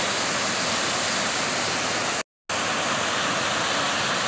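Waterfall spilling over a dam and down rocks, a steady rushing of water. It cuts out to silence for a moment a little over halfway through.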